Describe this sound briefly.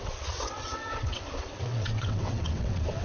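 Several people eating bamboo-shoot curry: chewing.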